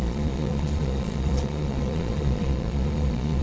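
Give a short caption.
Airbus A320 cabin noise while taxiing.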